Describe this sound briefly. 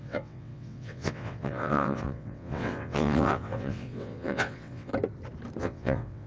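Irregular clicks, knocks and light rattles of handling, spread unevenly.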